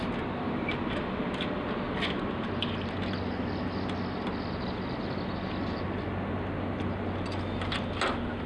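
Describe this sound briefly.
Steady low engine-like hum under outdoor noise, broken by a few sharp knocks.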